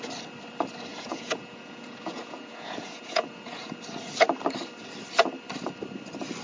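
A scraper pushing chemically softened paint off a wooden tabletop: irregular short scrapes and clicks, one every half second to a second, over a faint steady hum.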